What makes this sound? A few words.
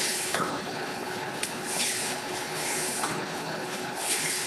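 water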